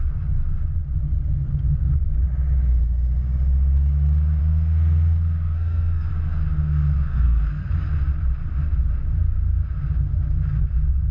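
Engine of a motor vehicle running close by, with a heavy low rumble. Its pitch rises and falls with the throttle as it keeps pace with a racing cyclist.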